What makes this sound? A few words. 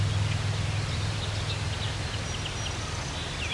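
birds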